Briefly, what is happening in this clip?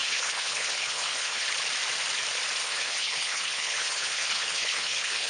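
Small waterfall with thin streams of water falling onto rocks and splashing into a pool, a steady hiss.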